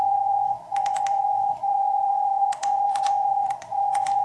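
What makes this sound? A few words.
radio receiver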